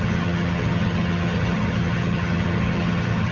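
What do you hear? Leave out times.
Steady electric hum and rushing air of a kitchen range-hood fan running over a simmering pan.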